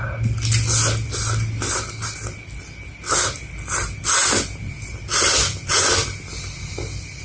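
Instant fried noodles slurped off chopsticks: a few soft slurps, then five loud, short sucking slurps between about three and a half and six and a half seconds in.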